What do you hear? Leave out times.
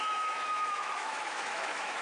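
Audience applauding steadily, with a few long held cheers from the crowd rising over the clapping.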